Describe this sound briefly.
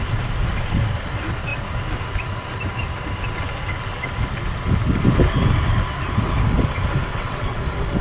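1/14 Tamiya Grand Hauler radio-controlled truck driving through wet grass, its electric motor and gearbox running.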